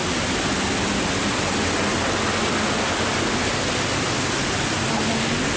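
Steady rush of flowing water from a small stream, an even hiss with no breaks.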